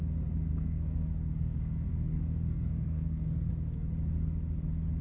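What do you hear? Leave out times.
Race car engine running steadily, a low even rumble heard from inside the cabin with no revving.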